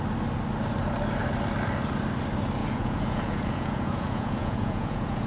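Fire-truck diesel engines running steadily at a constant pitch, a low drone under a broad rushing noise.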